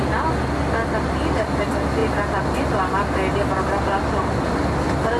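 Steady cabin noise of an Airbus A320 airliner in flight, a constant low hum of the engines and rushing air. Indistinct voices of passengers and crew sound over it.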